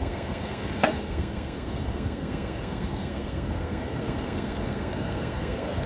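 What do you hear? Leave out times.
Steady hiss of light rain falling on a street and lawns.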